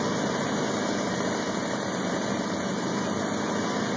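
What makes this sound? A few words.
air hammer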